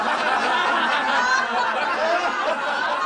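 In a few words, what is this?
group laughter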